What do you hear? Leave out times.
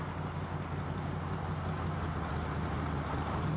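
Cobra replica's V8 engine running at road speed, with heavy wind rush over the open cockpit.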